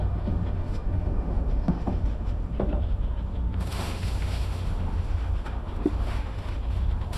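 Water poured from a plastic bucket splashing onto a Mekong giant catfish lying on a foam unhooking mat, setting in about three and a half seconds in and again near the end.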